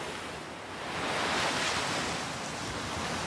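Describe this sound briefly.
Sea surf breaking on a beach.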